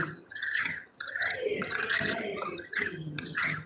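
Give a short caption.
Freezer frost being chewed.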